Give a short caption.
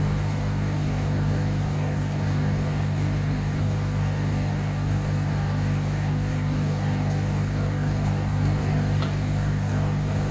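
Aquarium running steadily: a constant low hum from the tank's equipment, with water bubbling where a stream of bubbles breaks the surface.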